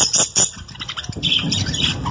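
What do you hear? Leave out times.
Budgerigars chattering and chirping, a steady stream of short high-pitched calls, with some wing flapping.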